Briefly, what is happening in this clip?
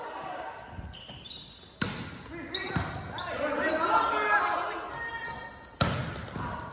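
Volleyball rally on a gym court.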